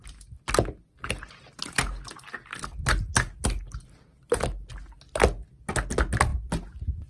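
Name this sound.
slime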